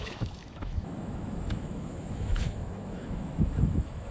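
Insects trilling steadily in a high, thin drone that sets in about a second in, after a brief splash of a released fish dropping back into the water at the start.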